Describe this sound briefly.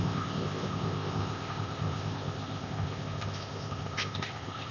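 A motor running steadily, a low hum with a constant whine over it, with a few scattered clicks.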